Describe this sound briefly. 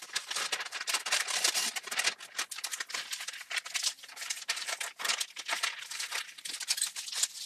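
Paper rustling and crackling as large sheets of paper are handled, with many small irregular clicks and rubs.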